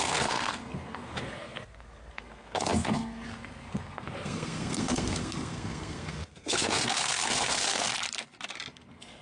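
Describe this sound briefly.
A car tyre rolling over and crushing objects one after another: a foil bag of potato chips, a plastic toy car and aluminium soda cans. It comes as several separate bursts of crunching and crackling, three long ones and a short sharp crack in between, with quieter rolling stretches between them.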